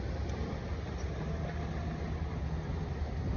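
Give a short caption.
Heavy diesel engines of dump trucks running steadily with a low drone while the trucks tip their beds to unload soil.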